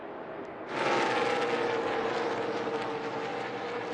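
A pack of NASCAR stock cars going by at racing speed. Their V8 engines come in loud about a second in, several engine notes together, sagging slowly in pitch as the cars pass.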